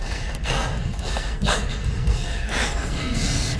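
A person gasping, sharp noisy breaths coming about a second apart, over a steady low rumble.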